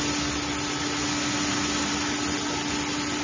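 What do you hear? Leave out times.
Greenworks 1700-PSI electric pressure washer running: its electric motor and pump give a steady hum under the hiss of the turbo nozzle's spray hitting concrete.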